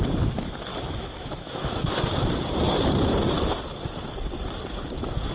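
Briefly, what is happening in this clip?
Wind rushing over an action camera's microphone and skis scraping across packed snow on a downhill ski run, swelling and fading several times with the skier's turns and speed.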